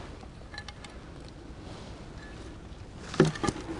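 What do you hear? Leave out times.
Hand digging tool chopping and scraping into gritty soil and small stones.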